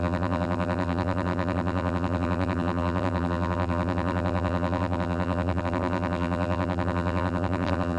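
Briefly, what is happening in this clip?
Engine of a Vallee Green Monster Wide portable band sawmill running steadily at idle, with an even, unchanging hum.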